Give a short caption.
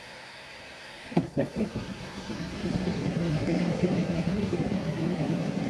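Gas hissing from a propane hand torch and the opened burner.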